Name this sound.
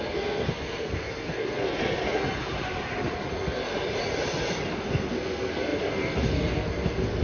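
passenger train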